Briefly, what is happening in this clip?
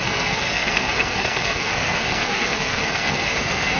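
Small waterfall splashing down over boulders into a rocky stream: a steady rush of falling water.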